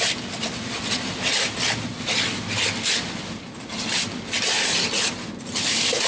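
Tissue paper rustling and crinkling in irregular bursts as it is unwrapped by hand.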